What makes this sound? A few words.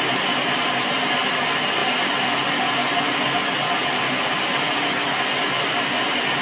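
metal lathe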